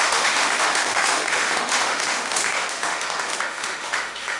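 Audience applauding, the clapping loudest at first and slowly fading.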